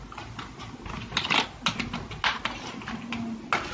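A small cardboard box of paints being opened and handled by hand: an irregular run of light clicks and rustles of cardboard and packaging, with a few sharper snaps.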